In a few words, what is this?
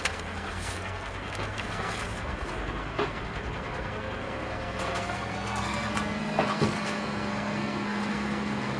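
vehicle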